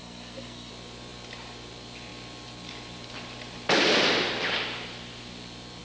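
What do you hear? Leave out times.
An aikido partner being thrown hits the mat in a breakfall.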